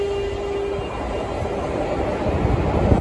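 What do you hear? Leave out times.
A commuter train passing close by at speed, its wheel and rail noise loud and pulsing in a rhythm.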